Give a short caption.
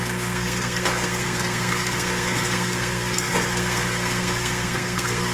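Aquarium water pump running with a steady hum, over the constant hiss of circulating water with faint ticks of bubbles.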